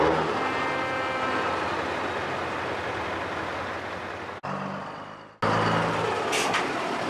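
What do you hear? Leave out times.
Heavy diesel trucks pulling away and driving past one after another, engines revving up and down, with a couple of short air hisses from the brakes and one truck passing loudly close by.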